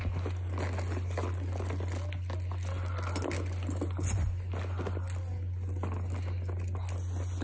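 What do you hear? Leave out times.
Rustling and crinkling of packaging and a fabric dust bag as a handbag is taken out and handled, with scattered light knocks.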